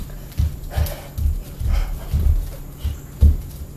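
Children's feet stomping and hopping on a floor while they dance, dull thumps coming about three times a second in an uneven rhythm.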